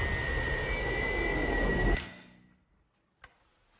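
Television static: a loud, even hiss with a steady high whine running through it, cut off about two seconds in and dying away to near silence, followed by a single faint click near the end.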